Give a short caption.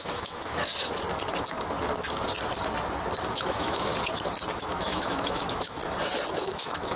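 Close-miked eating of marinated prawns: wet sucking and chewing at the prawn heads and shells, with a dense run of small crackles and clicks as the shells are bitten and pulled apart by hand.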